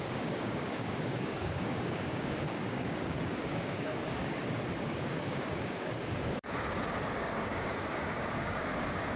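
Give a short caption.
Steady rush of fast-flowing muddy floodwater.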